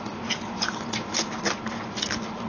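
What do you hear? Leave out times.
Close-miked eating of grilled fish: sparse, soft chewing with scattered mouth clicks and smacks, over a faint steady hum.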